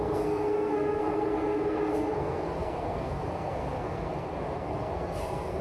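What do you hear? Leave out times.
Broad Street Line Kawasaki subway train running at speed through the tunnel with a steady heavy rumble of wheels on rail.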